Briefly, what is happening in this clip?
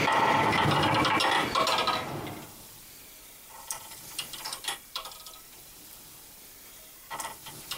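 Merrithew V2 Max Plus Pilates reformer clicking and rattling softly as the carriage slides on its rails against the springs and the straps move through slow leg circles.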